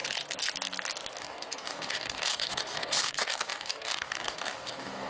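Foil wrapper of a basketball trading card pack crinkling and tearing as it is ripped open and the cards are pulled out: a quick run of sharp crackles that dies down about five seconds in.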